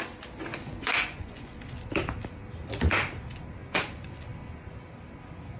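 A kitten's play knocks against a plastic storage bin and hardwood floor: four sharp knocks and clatters about a second apart, the first and third loudest, then quiet rustling as the kitten settles on the floor.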